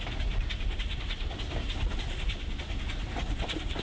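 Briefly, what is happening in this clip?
Ride in a steam-hauled railway coach heard from an open window: the wheels clatter steadily over the rail joints under a continuous rush of wind, with no marked change throughout.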